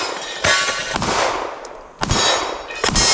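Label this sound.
gunshot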